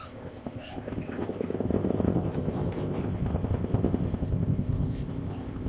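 RAF CH-47 Chinook tandem-rotor helicopter in display flight, its two rotors beating with a rapid, steady blade slap that grows louder about a second in as it banks.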